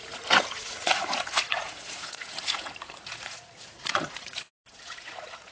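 Bare hands digging and scooping in wet mud: a run of short, irregular squelches and splatters, the loudest about half a second in.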